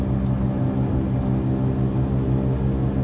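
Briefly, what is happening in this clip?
Airboat's engine and air propeller running steadily at cruising speed: a loud, even, low drone that holds one pitch.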